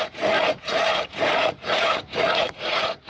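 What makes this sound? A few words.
hand saw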